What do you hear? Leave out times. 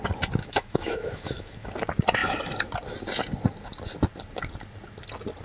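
Someone eating soup.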